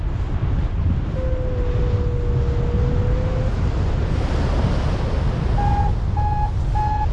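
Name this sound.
wind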